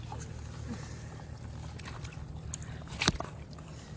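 Hands rustling through grass and handling a fishing line, with small scattered clicks and one sharp click about three seconds in, over a steady low rumble.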